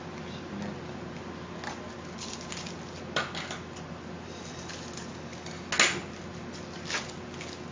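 Baseball cards handled and a foil Bowman card pack worked at by hand: scattered crinkles and snaps of card and foil, the sharpest about five and a half seconds in.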